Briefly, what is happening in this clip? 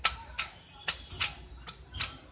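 Hydraulic trolley floor jack being pumped by its handle under a load.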